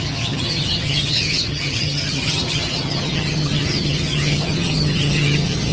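Many small caged songbirds chirping and twittering together, with quick high notes sliding up and down, over a low steady hum that grows louder about halfway through.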